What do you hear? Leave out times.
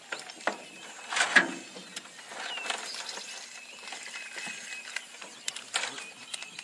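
A fishing reel being cranked to retrieve the line, its gears clicking and ratcheting.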